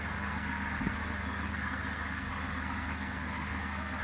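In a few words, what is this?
hum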